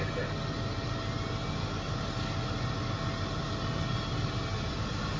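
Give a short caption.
Fire apparatus engines running steadily at a fire scene: a continuous low mechanical drone with faint steady higher tones over it.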